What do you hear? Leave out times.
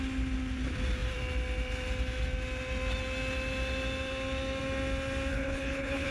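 Yamaha XJ6 motorcycle's inline-four engine pulling at highway speed.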